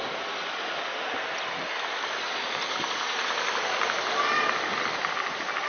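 Outdoor crowd ambience: a steady murmur of many distant voices, a little louder with a few short higher sounds about four to five seconds in.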